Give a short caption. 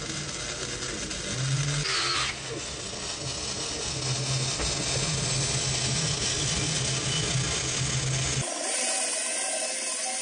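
Wire-feed (MIG/flux-core) welding arc crackling and sizzling steadily as a bead is run on a steel patch.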